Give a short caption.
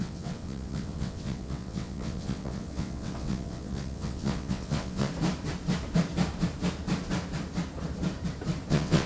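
GWR Collett Goods 0-6-0 steam locomotive No. 3205 running under way: a fast, steady rhythm of exhaust beats and clanking motion over the rattle of wheels on rail, with steam hiss.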